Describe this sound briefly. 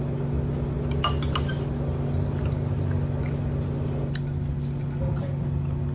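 Washing machine running a wash, a steady hum with an uneven low rumble underneath.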